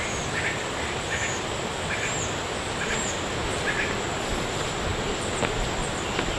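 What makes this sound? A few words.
bird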